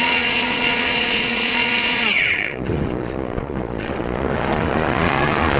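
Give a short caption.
Electric motor and propeller of a small RC motor glider, heard from its onboard camera, running with a steady whine.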